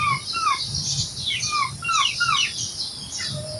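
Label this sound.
rooster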